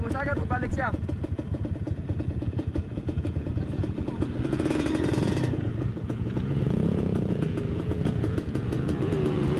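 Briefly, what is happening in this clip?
Dirt bike engines idling steadily at a standstill.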